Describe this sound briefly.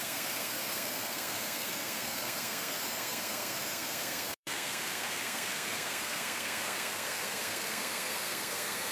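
Waterfall rushing: a steady, loud rush of falling water.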